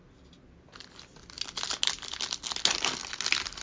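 Foil trading-card pack being torn open and crinkled in the hands: a dense crackling that starts about a second in and quickly grows loud.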